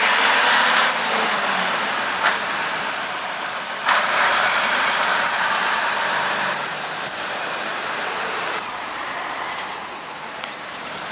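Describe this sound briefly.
Several buses pulling away and driving past close by in turn, their engines rising and falling in pitch as they move off.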